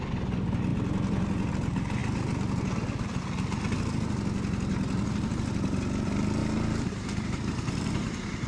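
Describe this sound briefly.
Classic Vespa scooter's two-stroke engine running under load on a rough track, its note rising and falling with the throttle.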